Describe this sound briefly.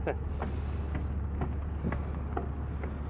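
Steady low drone of the ferry under way, with scattered footsteps and knocks as someone climbs metal stairs onto the deck.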